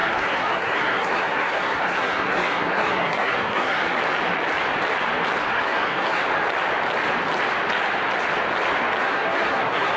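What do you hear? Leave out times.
Concert hall audience applauding.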